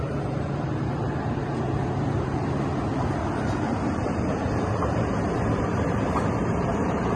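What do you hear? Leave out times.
Case CX330 excavator's diesel engine running at idle.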